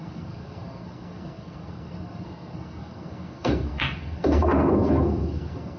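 A pool shot: the cue tip clicks against the cue ball about three and a half seconds in, and the cue ball clicks sharply into the object ball a moment later. Then comes a heavier thud with a low rumble as the object ball drops into the pocket. It is a stop shot, the cue ball stopping dead at contact.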